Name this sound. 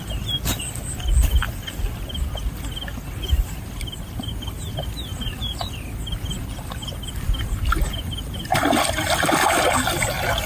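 fish splash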